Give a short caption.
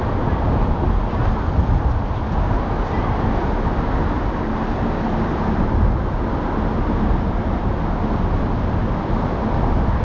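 Car driving along a road: steady engine and tyre noise with a deep rumble. Two brief whooshes rise and fall.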